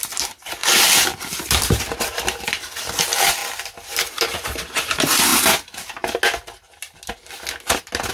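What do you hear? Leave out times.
Cardboard and plastic blister packaging of Pokémon card tripacks being torn open and crumpled by hand, in irregular rips and crinkles. A few sharp snaps stand out.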